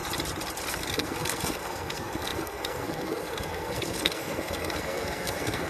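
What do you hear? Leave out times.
Steady wind and road noise from riding a bicycle along a road, swelling now and then as motor vehicles pass.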